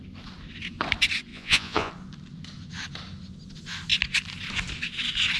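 Close-up scuffling, scraping and tapping from a pug puppy playing right at the camera, with a few sharp clicks among the rustling.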